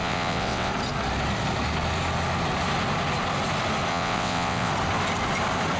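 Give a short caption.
Heavy earthmoving machinery at work, its diesel engine running steadily, with a constant low engine hum under a dense mechanical din.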